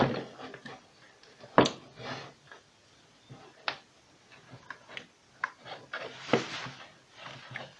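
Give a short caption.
Irregular knocks, clicks and short scrapes of metal and plastic parts being handled as a submersible water pump is pried apart to reach its capacitor.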